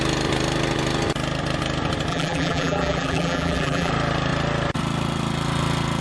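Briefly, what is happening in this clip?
Tekna TR 60 wheeled brushcutter's 6.5 hp Loncin single-cylinder petrol engine running steadily.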